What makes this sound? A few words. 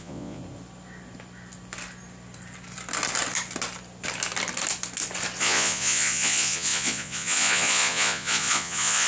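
plastic bag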